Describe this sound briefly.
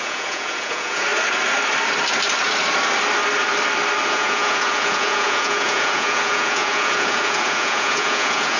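Yanmar YT333 tractor's diesel engine running as the tractor drives, heard from inside the cab.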